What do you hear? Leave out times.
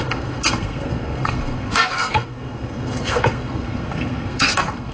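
Metal spoon stirring chicken feet in a thick sauce in a pressure cooker's inner pot, clinking and scraping against the pot at irregular moments.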